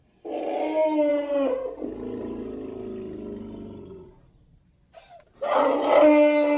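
Elephant-like trumpeting call given as that of the extinct American mastodon, which means it is a reconstruction. A loud, steady-pitched trumpet blast lasts about a second and a half, slides into a lower rumbling growl for a couple of seconds, and a second trumpet blast starts about five and a half seconds in.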